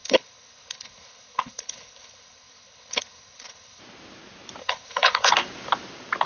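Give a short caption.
Computer keyboard typing, faint.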